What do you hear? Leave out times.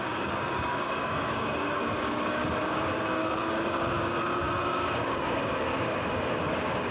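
Sur-Ron X electric dirt bike's motor whining in pitch with road speed.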